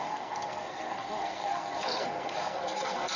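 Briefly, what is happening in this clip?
A workshop machine running with a steady whir while a hand-held metal tool works against a metal disc, with a few sharp metallic clicks.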